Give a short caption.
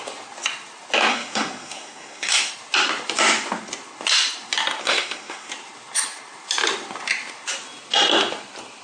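Large plastic building blocks clicking and knocking as they are pressed together and set down.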